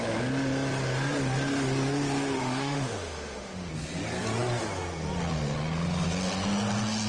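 Off-road vehicle engines revving hard while driving through deep mud: held high at first, dropping off about three seconds in, then climbing again toward the end.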